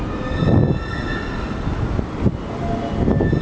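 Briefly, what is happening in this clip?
Railway station concourse noise, steady and busy throughout.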